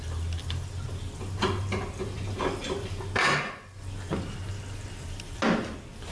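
Metal parts clinking and clanking as the drill jig and guides are taken out of a 5R55S transmission case's servo bores and set down on the workbench. There are a few light clicks, then two sharper clanks about three and five and a half seconds in.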